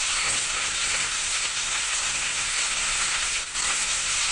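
Chicken pieces sizzling in hot oil in a pot: a steady frying hiss.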